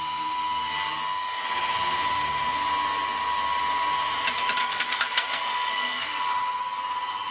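A steady high-pitched mechanical whine over a low hum, with a quick rattle of small taps about four and a half seconds in as a small bottle is shaken over a plastic jug.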